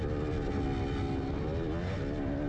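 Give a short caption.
Suzuki PE250's two-stroke single-cylinder engine ridden hard, revving up and down through the gears, its pitch rising and falling again and again.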